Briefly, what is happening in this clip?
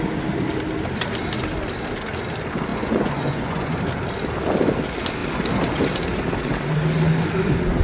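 Street traffic.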